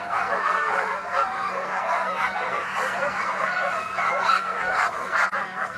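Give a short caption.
A big chorus of Alaskan husky sled dogs barking and yelping all at once, many high rising-and-falling cries overlapping without a break: teams fired up and eager to run at a race start.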